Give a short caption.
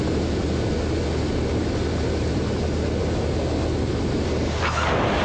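Motorboat's outboard engine running steadily under the hull's water noise, with wind rushing on the microphone.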